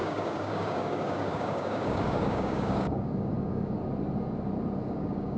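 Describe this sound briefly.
JR Shikoku 2700 series diesel trainset.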